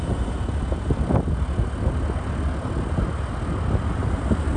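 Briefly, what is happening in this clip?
Riding on a motorcycle through city traffic: engine and road noise with a heavy, uneven low rumble of wind on the microphone.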